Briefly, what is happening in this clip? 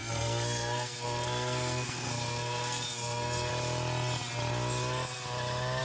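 Husqvarna two-stroke brushcutter with a metal blade running at high revs and cutting through brush.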